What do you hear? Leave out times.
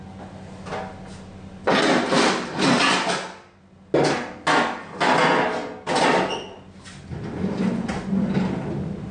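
A run of sharp metal knocks and clatters from kitchenware: oven trays and racks being shifted, and a spoon in a steel mixing bowl. A faint low, steady hum runs underneath.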